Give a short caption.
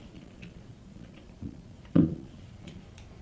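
Screwdriver working the cover screw of a plastic British 13 A mains plug.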